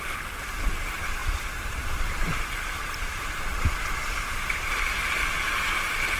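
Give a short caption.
River water rushing over shallow rapids around an inflatable kayak, a steady hiss over an uneven low rumble. A few brief thumps.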